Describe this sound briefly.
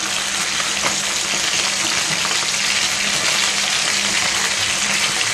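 Chicken wings sizzling as they pan-fry in a non-stick frying pan while being turned over.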